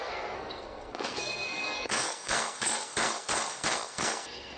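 Rapid string of seven .40 S&W pistol shots from a Glock 22 in a CAA Micro Roni stabilizer, about three a second, starting about two seconds in. A high ringing follows each shot, typical of steel target plates being hit.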